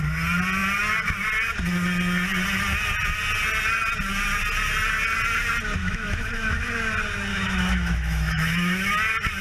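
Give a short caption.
TM KZ10B two-stroke kart engine at racing speed.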